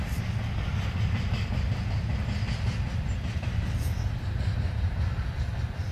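Double-stack container well cars of a freight train rolling past, a steady rumble of steel wheels on rail with a few faint clicks over the rail joints.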